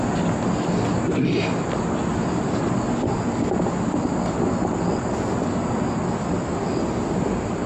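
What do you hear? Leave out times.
Insects chirring steadily in the woods, a continuous high-pitched hum.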